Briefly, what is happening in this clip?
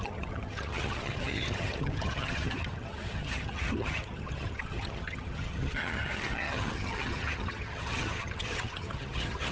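Wind on the microphone and choppy sea water around an angler wading in the shallows.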